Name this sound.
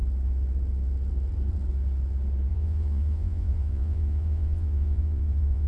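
car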